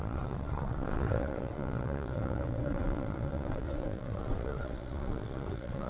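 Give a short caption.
Ocean surf washing up onto a sandy beach, a steady rushing wash, with wind buffeting the microphone.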